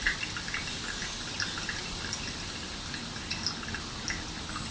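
Thin stream of hot water from a kettle pouring slowly onto coffee grounds in a wooden pour-over dripper: a faint trickle with many small scattered drips.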